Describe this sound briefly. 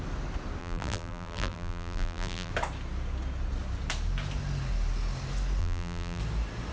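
Irregular clicks and knocks of handling work on a car during detailing, over a steady low rumble.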